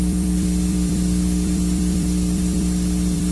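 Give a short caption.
Steady electrical mains hum with a faint hiss, unchanging throughout, and no programme sound.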